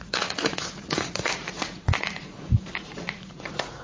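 Irregular light clicks and crinkly crackles of hard plastic being handled: the lid going back onto a plastic jar of lye and the jar being moved about, with a couple of soft low thumps around the middle.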